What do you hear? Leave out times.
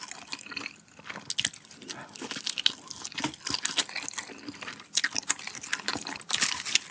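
Close-miked eating sounds: wet chewing and smacking of canned ham, rolled omelette and rice, with short clicks of chopsticks and a spoon against the dishes.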